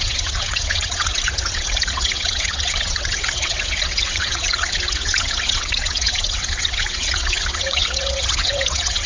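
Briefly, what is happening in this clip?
Stream water spilling over a small concrete weir and splashing into the pool below: a steady, even rush of falling water.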